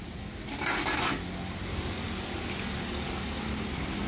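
A knife cutting through pineapple rind: one sharp, scraping stroke about a second in that lasts about half a second, over steady street traffic hum.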